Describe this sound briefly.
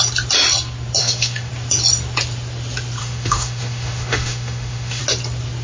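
Forks clinking and scraping against ceramic dinner plates.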